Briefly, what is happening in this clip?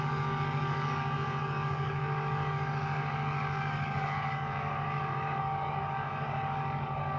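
Racing boats' inboard engines running hard as two boats race side by side.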